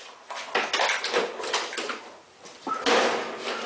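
Knocks and scraping clatter of a walk-behind lawnmower being tipped up onto its handle on a concrete garage floor. The loudest thump comes about two and a half seconds in.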